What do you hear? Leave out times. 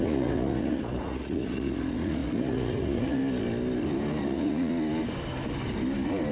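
Motorcycle engine running under riding load, its pitch rising and falling again and again as the throttle is opened and closed.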